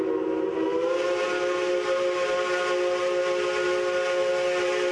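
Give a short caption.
Steam locomotive chime whistle blowing one long chord with a hiss of steam.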